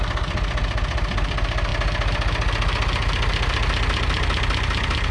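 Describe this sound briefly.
1966 David Brown 880 Selectamatic's 2.7-litre three-cylinder diesel engine idling steadily.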